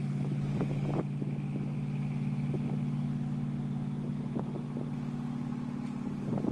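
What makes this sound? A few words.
truck engine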